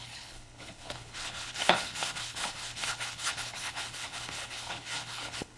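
A cloth rubbing across a dyed leather sheath in quick repeated scrubbing strokes, with one sharp tap about one and a half seconds in. The rubbing stops near the end.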